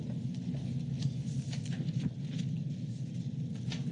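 Steady low rumble of meeting-room background noise, with scattered short clicks and paper rustles from papers being handled at the table.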